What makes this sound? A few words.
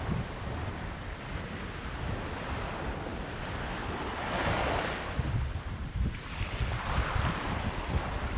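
ocean waves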